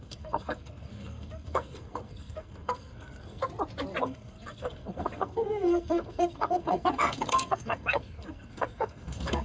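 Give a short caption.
Chickens clucking.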